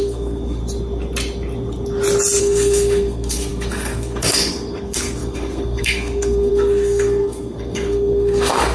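Close-miked eating of a seafood boil: chewing with scattered sharp clicks, one loud click about four and a half seconds in, and a louder crackling burst near the end, over a faint steady hum.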